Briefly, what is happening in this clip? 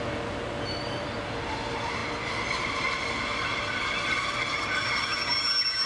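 Train hauled by an FS E.652 electric locomotive rolling slowly through a station with a steady rumble of wheels and running gear.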